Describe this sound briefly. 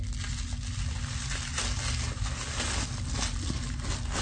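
Pink tissue paper being unwrapped by hand, crinkling and rustling continuously with many sharp little crackles.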